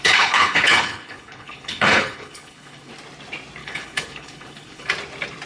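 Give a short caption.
Pots, lids and utensils being handled at a kitchen stove.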